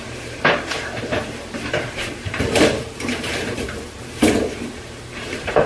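Several sharp clunks and knocks with quieter rattling between them, as things are picked up and moved about on a bathroom shelf.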